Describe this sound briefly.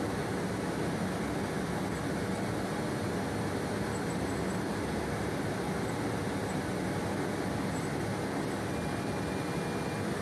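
CNC router spindle running steadily while it routes an aluminum composite (Alupanel) sheet, with the constant rushing noise of suction and a faint steady hum, unchanged throughout.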